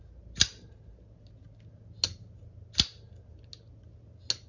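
Shirogorov Quantum titanium flipper knife on its multi-row bearing system being flipped open and shut: four sharp clicks of the blade snapping open and closing.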